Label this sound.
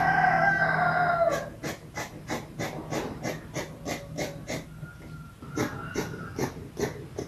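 scissors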